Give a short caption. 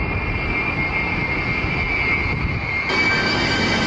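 Ilyushin Il-76TD's four Soloviev D-30KP turbofan engines whining on approach to land, over a low rumble.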